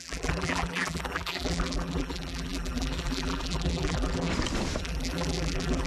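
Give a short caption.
Mountain bike descending a rocky dirt trail: wind buffeting the bike-mounted microphone, with tyres rolling and the bike clattering over rocks and roots.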